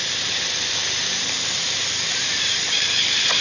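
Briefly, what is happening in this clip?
Steady chorus of insects chirring, holding at an even pitch and level, with a faint low hum underneath and a few soft clicks.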